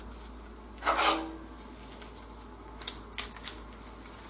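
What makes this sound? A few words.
welding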